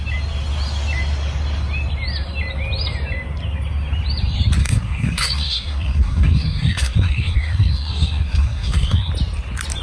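Small songbirds chirping over and over, short arched high notes, while footsteps tread a paved garden path, heaviest in the second half.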